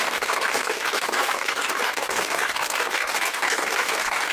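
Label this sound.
applause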